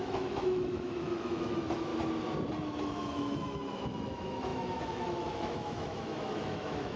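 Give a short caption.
Seibu 6000 series electric train pulling into a station: wheels clattering over points and rail joints, with the VVVF inverter traction-motor whine falling in pitch as the train brakes for its stop.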